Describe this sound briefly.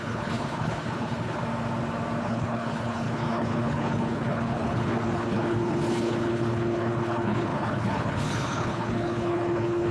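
Hydraulic power unit of a 500-ton metal baler running steadily: a constant mechanical hum with several held tones.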